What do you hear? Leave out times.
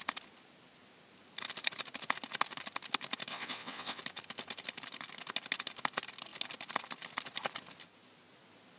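Rapid computer-keyboard typing.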